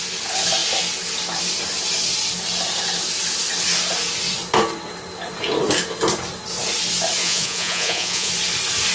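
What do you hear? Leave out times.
Handheld shower sprayer spraying water onto a plastic dehumidifier filter grille on a tiled shower floor, a steady hiss of spray.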